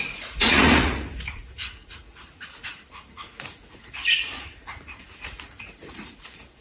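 Pomeranian puppies scampering on a hard tile floor, their claws clicking and tapping in small irregular ticks, with one short, loud burst of noise about half a second in.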